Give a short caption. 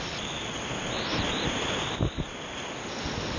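Whitewater rapids rushing loudly around a kayak, heard close up with water splashing over the bow.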